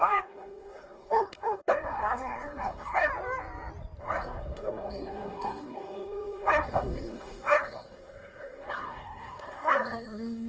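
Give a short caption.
Several Alaskan Malamute sled dogs howling and barking together: a long wavering howl held under repeated short barks and yips.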